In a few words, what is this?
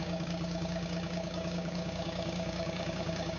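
truck engine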